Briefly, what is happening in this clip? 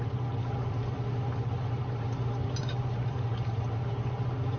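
Chicken curry simmering in a frying pan, a soft bubbling over a steady low hum.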